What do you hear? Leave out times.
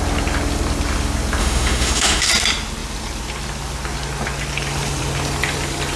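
Hot oil bubbling and crackling steadily around shrimp and sweet potato fritters deep-frying in a pan, during the first of two fries.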